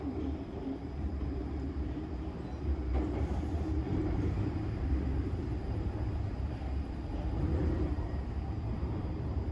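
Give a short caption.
An MTR M-train electric multiple unit running at speed, heard from inside the car by the doors.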